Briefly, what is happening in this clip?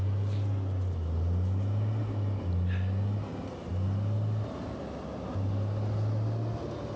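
Diesel engine of a John Deere grapple skidder running and revving as it drives, its pitch rising and falling.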